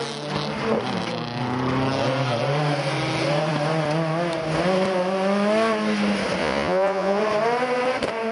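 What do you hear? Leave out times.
Rally car engine revving hard through tight corners.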